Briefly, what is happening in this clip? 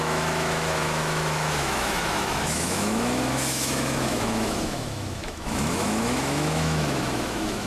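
6x6 Praga trial truck's engine revving hard in repeated swells, its pitch rising and falling as it claws up steep off-road banks.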